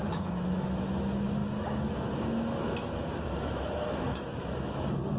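Inside a Valley Metro light rail car in motion: a steady rumble of the train running on street track, with a low hum throughout and a few faint clicks.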